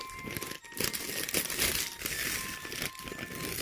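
Gift-wrapping paper crinkling and rustling in irregular crackles as a small child's hands grab and pull at a wrapped present.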